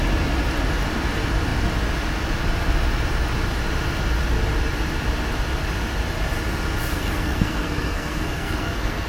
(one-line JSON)
{"title": "unna, ostring, gas station", "description": "at the 24 hour gas station, filling in gasoline, payment inside the shop\nsoundmap nrw - social ambiences and topographic field recordings", "latitude": "51.53", "longitude": "7.69", "altitude": "107", "timezone": "Europe/Berlin"}